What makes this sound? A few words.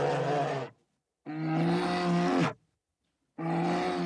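bear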